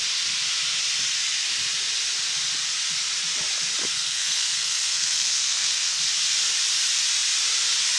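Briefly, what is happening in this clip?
Small tank steam locomotive blowing off steam, a loud steady hiss that holds without a break and cuts off suddenly.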